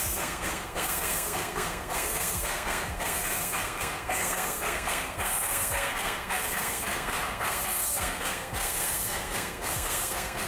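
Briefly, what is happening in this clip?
Darjeeling Himalayan Railway steam locomotive under way, hissing steam and chuffing in a steady rhythm, with rail clatter.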